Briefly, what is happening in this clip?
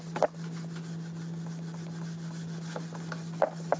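Food containers knocking and sliding as they are put back onto refrigerator shelves.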